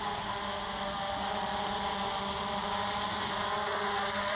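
Hubsan H501S X4 quadcopter's brushless motors and propellers buzzing steadily as it flies itself back on return-to-home. The buzz grows louder from about four seconds in as the drone comes closer.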